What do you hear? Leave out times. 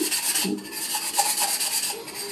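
The cut edge of a green glass wine bottle is rubbed by hand on 400-grit wet-or-dry sandpaper in water.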